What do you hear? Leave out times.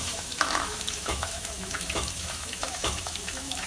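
Soya bean tofu pieces hitting hot oil in an aluminium pan.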